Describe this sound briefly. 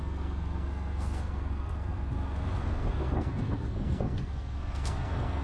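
An engine running at a steady speed.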